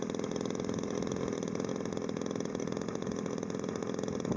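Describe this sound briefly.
US Engines 42cc single-cylinder two-stroke gasoline engine on an RC PT-19 model airplane running steadily, swinging an 18-inch propeller, on an engine run to adjust the motor.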